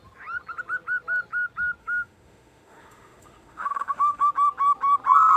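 Zebra dove (perkutut) giving its rapid 'kerot' call, two bouts of short hooked notes at about four a second. The second bout ends in a longer, louder drawn note. This is the excited call keepers play to stir other perkutut into breeding condition.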